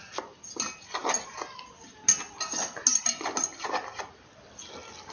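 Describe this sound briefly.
A spoon stirring a dry mix of flour and spices in a bowl, scraping and clinking against its sides in quick, irregular strokes.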